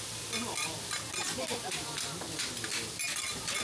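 Metal spatulas clicking and scraping on a flat iron griddle in quick, irregular taps, over the steady sizzle of noodle pancakes frying.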